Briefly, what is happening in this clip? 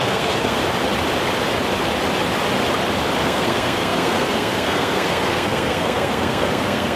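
Water pouring steadily over the weir at the head of the old Honing Lock into the brick lock chamber: a continuous, unbroken rush of falling water.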